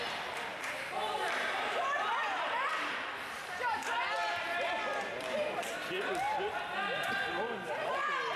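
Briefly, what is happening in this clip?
Spectators talking and calling out in an echoing ice arena during a youth hockey game, with scattered sharp knocks of sticks, puck and boards.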